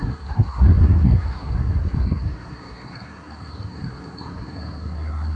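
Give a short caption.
Wind buffeting the microphone.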